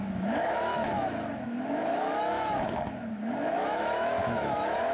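Pagani's Mercedes-AMG V12 being revved hard while stationary. The engine pitch swings up and down in about three long revs.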